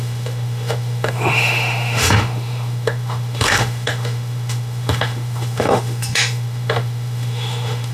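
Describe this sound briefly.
A screwdriver clicking and knocking against a Stihl MS180C chainsaw's body as the slotted covers are worked at: several sharp separate knocks and clicks.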